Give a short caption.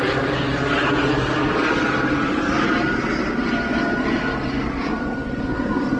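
Police helicopter circling overhead.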